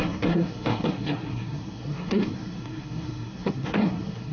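Clattering and knocking of a cabinet door being opened and rummaged through: a quick run of knocks at first, then a sharp click about two seconds in, and two more knocks about three and a half seconds in, the last the loudest.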